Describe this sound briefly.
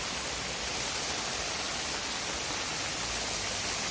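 Heavy downpour and muddy floodwater rushing across a street.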